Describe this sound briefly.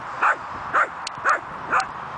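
Small dachshund barking at a feather stuck upright in the grass.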